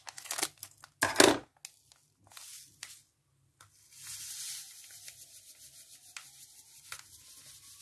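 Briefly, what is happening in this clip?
Plastic sachet of slime powder being crinkled and torn open.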